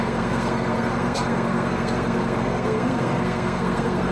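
Microwave oven running with a steady electrical hum while it heats a bowl of butter, counting down its last seconds.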